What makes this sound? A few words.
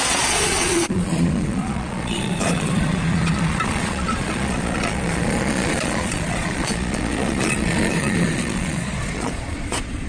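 angle grinder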